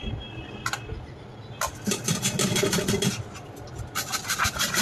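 A carrot scraped quickly up and down a stainless steel flat hand grater, a rasping scrape at about five strokes a second, with a brief pause partway through. A single click comes about a second in, before the grating starts.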